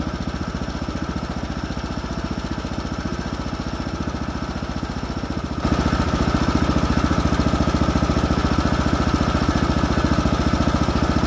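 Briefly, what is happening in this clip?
Woodland Mills HM126 sawmill's 14 hp engine running fast.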